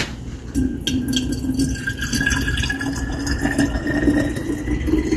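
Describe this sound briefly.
Water poured from a glass carafe into the water tank of a Capresso espresso and cappuccino machine, a steady trickling fill whose pitch rises slowly as the tank fills.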